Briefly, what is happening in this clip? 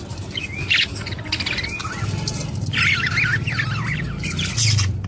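A flock of budgerigars chirping and chattering: a continuous stream of short, overlapping chirps and warbles, with a few sharper, louder chirps.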